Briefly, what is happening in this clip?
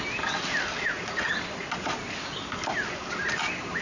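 Cleaver chopping leafy greens on a wooden board.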